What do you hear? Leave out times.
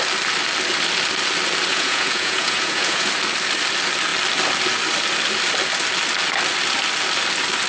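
Boiled mash daal frying in oil and butter in a wok, a steady sizzle as it is cooked down until the oil separates.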